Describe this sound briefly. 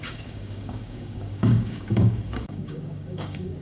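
Spoon and crockery clinking as cooked rice is dished from a stainless steel pot onto ceramic plates.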